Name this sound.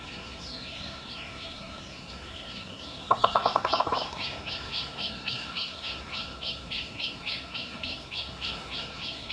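bird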